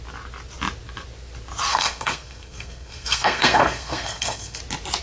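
Page of a hardcover picture book turned by hand: the paper rustles and crackles in two short bouts, about two seconds in and again about three and a half seconds in.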